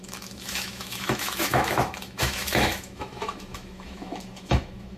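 Plastic bags and cardboard packaging crinkling in irregular bursts as parts are dug out of a box by hand, with a single sharp click near the end.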